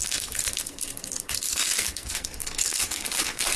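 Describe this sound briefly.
Foil wrapper of a 2016 Topps Star Wars Masterwork trading-card pack being torn open and crinkled by hand.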